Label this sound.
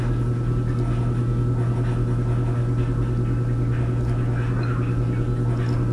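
cat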